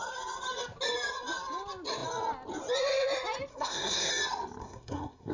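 A pig squealing loudly in a series of about five long, high-pitched cries as it is being caught and held by hand.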